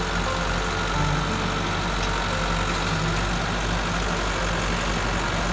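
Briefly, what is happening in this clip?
Massey Ferguson 385 tractor's four-cylinder diesel engine running steadily under heavy load, pulling a fully laden trolley of potato sacks hard enough to lift its front wheels off the ground.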